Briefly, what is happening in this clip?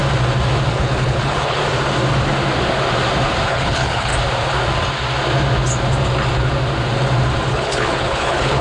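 Twin outboard motors running steadily as the boat moves along, a constant low drone mixed with the rush of the wake water.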